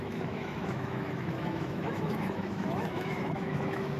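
Continuous rumbling scrape of ice skate blades gliding over rink ice, with voices of other skaters mixed in.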